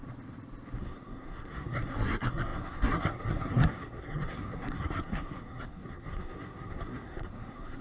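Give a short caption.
Quad bike (ATV) engine running at low speed, with scattered knocks and rattles as it moves.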